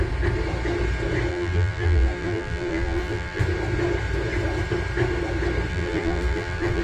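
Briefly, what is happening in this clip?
Sunlu Terminator 3 FDM 3D printer running a print: stepper motors whirring with a fluctuating pitch as the print head and bed move, over a steady fan hum, with faint regular ticks.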